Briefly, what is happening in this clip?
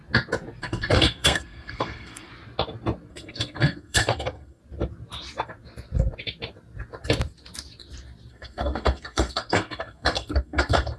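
Small metal parts of a vintage balance scale clicking, tapping and knocking as the beam and fittings are handled and fitted onto its cast base, irregularly with short quiet gaps.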